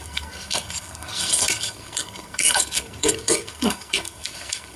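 Metal utensils clinking and scraping against dishes and a pot: a string of sharp clinks and knocks.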